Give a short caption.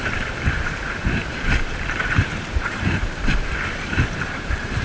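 Stand-up paddleboard paddling: the paddle dipping and pulling through seawater with water sloshing around the board, and wind buffeting the chest-mounted microphone in irregular low thumps.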